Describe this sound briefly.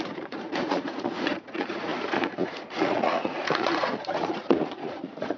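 Cardboard toy box being opened and its packaging handled.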